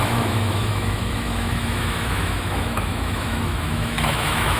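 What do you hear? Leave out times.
Ice hockey rink ambience heard from the goalie's end: a steady low hum under a noisy wash of arena sound.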